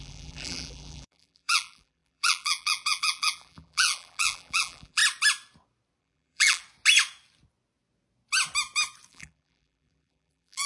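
Squeaky dog toy squeaked in quick runs: short, high, rising squeaks, several in a row, with pauses of silence between the runs. Before them there is about a second of faint background hiss.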